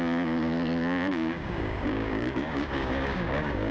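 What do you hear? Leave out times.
Honda CRF motocross bike's four-stroke single-cylinder engine, heard close up from an onboard camera, revving hard and easing off over and over.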